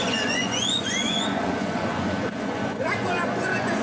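Voices of people on a busy street over steady traffic noise, with a few high, gliding whistle-like calls in the first second and a half.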